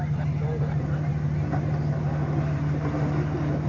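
Four-wheel-drive vehicle's engine running at a steady low idle, with no revving, while the vehicle sits halted partway up a steep dirt hill climb.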